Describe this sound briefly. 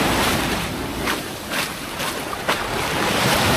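Sea waves washing onto the beach.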